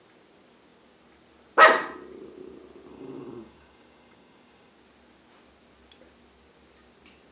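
A dog gives one sharp bark about one and a half seconds in, followed by a lower growl that lasts about two seconds.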